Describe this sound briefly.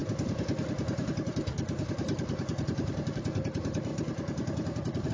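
Small motorized boat engine running steadily, with a fast, even firing rhythm.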